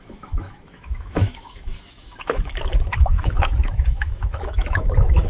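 Canoe paddle working the water: splashes and drips off the blade with the gurgle of each stroke, busier from about halfway in, and one sharp splash about a second in.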